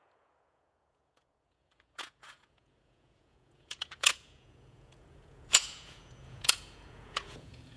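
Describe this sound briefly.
FN PS90 5.7x28mm semi-automatic bullpup carbine fired as fast as the trigger can be pulled to empty the magazine.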